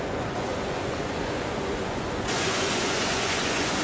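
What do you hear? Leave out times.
A steady low rush of outdoor ambience.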